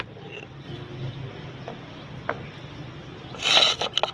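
Heavy round stone pestle knocking against a stone mortar with a few light clicks, then a short, loud scrape and two quick knocks near the end as the stone is lifted out and set down.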